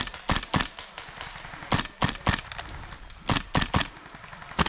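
Airsoft guns firing sharp single shots, about ten in short groups of two or three.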